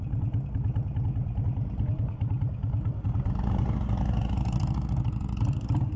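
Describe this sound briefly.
Harley-Davidson V-twin motorcycle engine running under way as the bike is ridden, a steady low rumble that shifts in pitch with the throttle.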